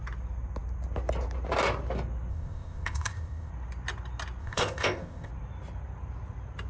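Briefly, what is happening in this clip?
Steel wrenches clinking against a carburetor fitting and against each other: a handful of short, sharp metallic clinks.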